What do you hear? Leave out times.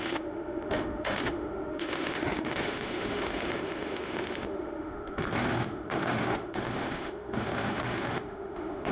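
Stick-welding arc of a 3/32-inch 7018 low-hydrogen rod on a Yeswelder Flux 135 Pro at 85 amps, crackling.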